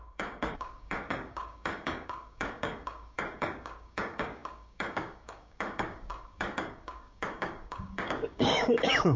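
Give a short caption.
Solo table tennis rally against the folded-up half of a table: the ball clicks sharply off the paddle.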